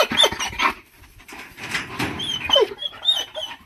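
A dog whining: short, high-pitched, wavering whines in the first second, then a second run near the end, mixed with a few falling whimpers.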